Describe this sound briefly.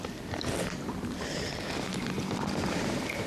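Fishing reel being worked while playing a hooked kokanee: faint scattered clicks and light rattles of the reel and rod, with a thin whine here and there.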